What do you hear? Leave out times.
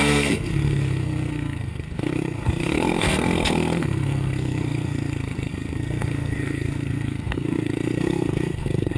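Suzuki LT-R450 quad's single-cylinder four-stroke engine running under way, revving up and easing off again and again with the throttle, with rattling from the chassis over rough ground.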